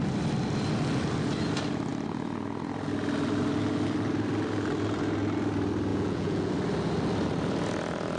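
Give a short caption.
A line of big touring and cruiser motorcycles riding past one after another, their engines a continuous loud rumble.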